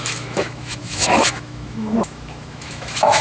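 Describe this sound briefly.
A dog making a few short snuffling and scuffling sounds at play, over a low steady hum.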